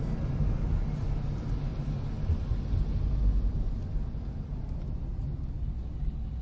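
2010 Ford Mustang driving, heard from inside the cabin: a steady low rumble of engine and road noise that eases slightly in the second half.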